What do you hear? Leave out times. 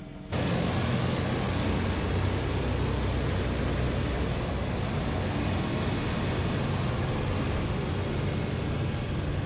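John Deere 3046R tractor's diesel engine running steadily, heard from inside the cab.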